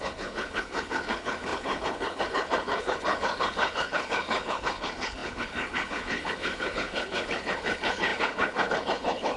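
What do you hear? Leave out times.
HM Dockyards No19 steam locomotive working a freight train.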